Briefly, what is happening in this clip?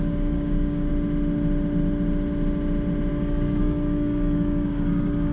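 Volvo excavator's diesel engine running steadily, heard from inside the cab as a constant hum with a few higher tones coming and going and a few brief clicks as the arm and bucket work.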